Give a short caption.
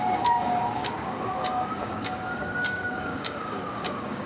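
An emergency vehicle's siren wailing.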